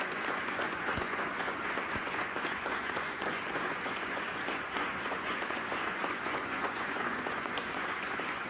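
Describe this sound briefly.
Audience applauding.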